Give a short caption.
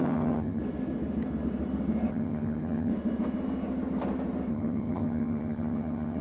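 Kawasaki Vulcan 900's V-twin engine running loud under way.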